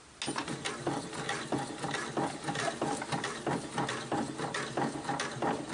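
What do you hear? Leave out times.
Domestic sewing machine stitching a plastic teether onto fabric. A few scattered clicks come first.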